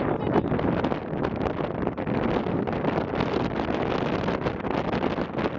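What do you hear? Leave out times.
Wind buffeting the camera microphone: a loud, unsteady rumbling noise that covers the field sounds, with faint voices mixed in.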